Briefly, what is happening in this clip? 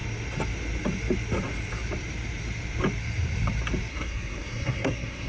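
Light, scattered clicks and taps of a screwdriver and Torx screw against a plastic tail-lamp housing as the lamp is being fitted and pressed into place.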